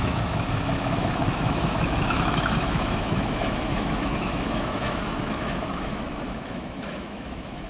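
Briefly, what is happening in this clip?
A pair of Class 37 diesel locomotives with English Electric V12 engines working hard ('thrash') as they pass at speed.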